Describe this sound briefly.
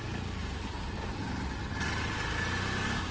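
Off-road vehicle engine running at a steady low drone.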